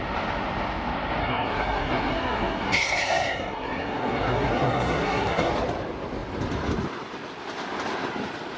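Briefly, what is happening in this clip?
EP20 electric locomotive hauling a double-deck passenger train, its running rumble growing louder as it approaches and passes.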